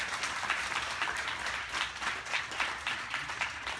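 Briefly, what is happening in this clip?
Audience applauding, many hands clapping at once.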